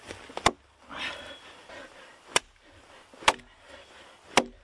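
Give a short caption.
Axe chopping into a fallen spruce trunk.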